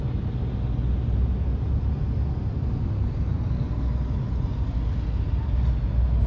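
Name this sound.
vehicle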